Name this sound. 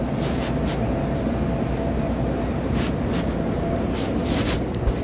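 background rumble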